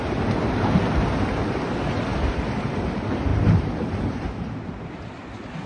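Sea surf washing against concrete breakwater blocks, with wind buffeting the microphone in low gusts.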